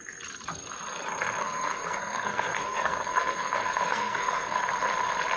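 Tornado Shaker's battery-powered motor spinning its mixing blade, a steady whir with a rattle as it churns BCAA powder into water. It starts about half a second in and grows louder over the next second or two.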